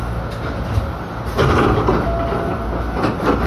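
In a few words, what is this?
train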